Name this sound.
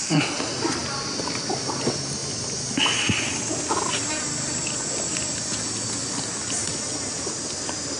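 insects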